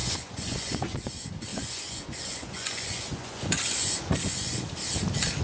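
Aerosol can of clear satin coat spraying through a trigger handle, hissing in repeated short spurts with brief breaks between strokes.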